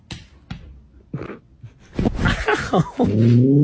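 Dog howling: about two seconds in, a rush of yips and yowls sliding down in pitch, then one long, drawn-out howl held for about a second and a half that swells and dies away.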